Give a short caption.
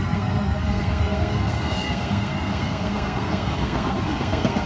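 Florida East Coast Railway intermodal freight cars rolling past: steady, continuous noise of steel wheels running on the rails.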